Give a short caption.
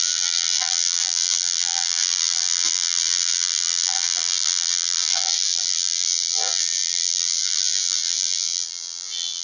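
Chopped shallots sizzling in hot oil in a nonstick pan, with a spatula clicking and scraping against the pan as they are stirred.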